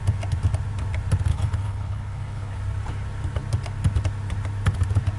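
Computer keyboard keys clicking in irregular typing, over a steady low hum.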